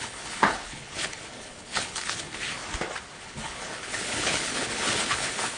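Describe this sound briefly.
Close-up rustling and swishing of a necktie's fabric being pulled and slid against a shirt collar as the tie is knotted, with a few sharp clicks.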